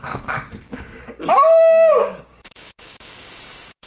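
A short, loud, high-pitched call that rises and then falls in pitch, followed about a second later by a burst of even TV-static hiss lasting just over a second.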